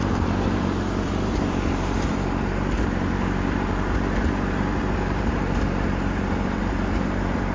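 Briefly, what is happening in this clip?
Ford 9N tractor's four-cylinder flathead petrol engine running steadily while the tractor drives, an even low drone with no change in speed.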